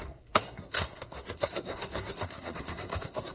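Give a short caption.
A block of soft cheese being grated on a four-sided metal box grater over a wooden board.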